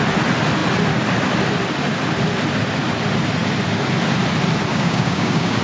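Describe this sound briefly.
Ocean surf.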